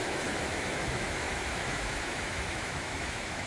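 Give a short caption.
Atlantic surf washing steadily onto a flat sandy beach, with wind on the microphone.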